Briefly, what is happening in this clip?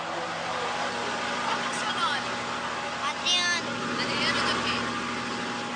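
Steady drone of a passenger riverboat's engine, with people's voices calling out over it now and then.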